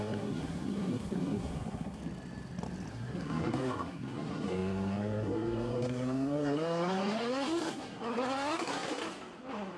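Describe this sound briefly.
Engine of a Nissan 180SX drift car revved hard again and again, its pitch sweeping up and dropping back, with tyres spinning and squealing as it does a burnout.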